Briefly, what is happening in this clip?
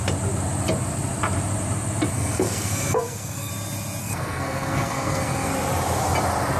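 Diesel engine of heavy logging machinery running steadily, with several short sharp clicks or knocks over it.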